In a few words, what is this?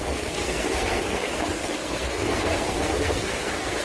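water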